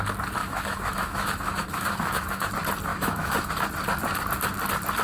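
Water and powdered drink mix sloshing and splashing inside a small plastic bottle shaken steadily by hand, a continuous rapid rattling wash of liquid that mixes the powder into the cold water.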